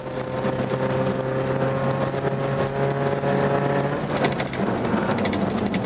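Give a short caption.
Car engine heard from inside the cabin.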